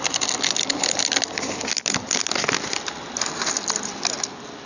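Plastic wrapper being crinkled and handled: a quick, irregular run of crackles and rustles that is loudest about halfway through and dies down near the end.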